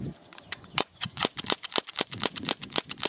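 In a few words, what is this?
air rifle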